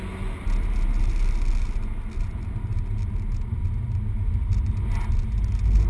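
Peugeot 208 GTI heard from inside the cabin at speed on a wet track: a steady deep rumble of road, tyres and engine, which grows louder about half a second in.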